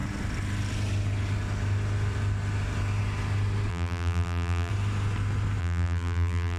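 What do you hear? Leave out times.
Predator 22 hp 670cc V-twin engine on a longtail surface-drive mud motor, idling steadily.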